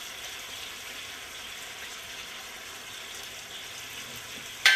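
Fish curry in a pan sizzling softly and steadily, with one sharp click near the end.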